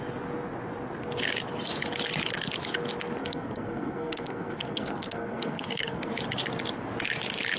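Someone chewing crunchy chips close to a phone microphone: an irregular run of crisp crunches that starts about one and a half seconds in and comes in clusters.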